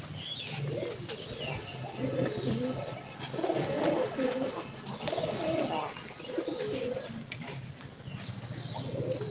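Feral rock pigeons cooing faintly, a string of low rolling coos repeating every second or so, with faint high chirps from small birds.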